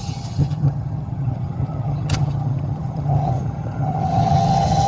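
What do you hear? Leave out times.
RC drift car's motor whining in repeated bursts of throttle, the pitch rising a little in each burst.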